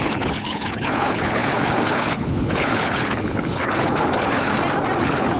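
Steady, loud rush of wind buffeting the microphone on a moving scooter, with road and engine noise mixed in beneath it.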